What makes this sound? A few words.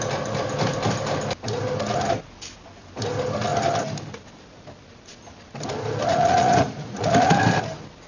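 sewing machine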